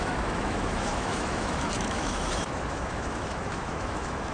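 Steady outdoor ambient noise with a low rumble like distant road traffic. The sound changes abruptly about two and a half seconds in, its hiss dropping away.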